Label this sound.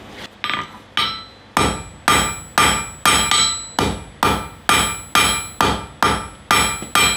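hammer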